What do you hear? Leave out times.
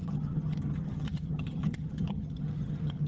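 Wood fire burning in a steel barrel stove: the split logs crackle and pop in sharp, irregular snaps over a steady low rumble.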